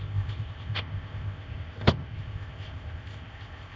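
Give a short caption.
Steady low rumble of a motor vehicle's engine running nearby, with a few short sharp clicks now and then.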